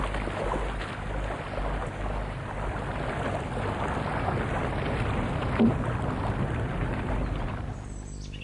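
Steady outdoor noise of wind and water on the estuary as a sailing yacht passes, with a brief louder sound about five and a half seconds in. The noise drops away near the end, leaving a faint low hum.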